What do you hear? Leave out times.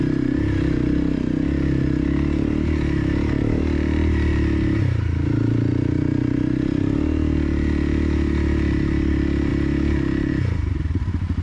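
Dual-sport motorcycle engine running steadily on an off-road trail, its pitch shifting as the throttle changes.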